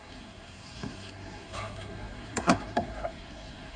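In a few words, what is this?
rooster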